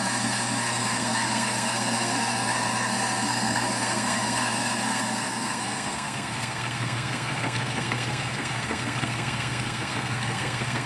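Metal lathe running under power while a parting tool cuts into the spinning metal workpiece: a steady machine hum and whine with cutting noise, its tone shifting slightly about halfway through.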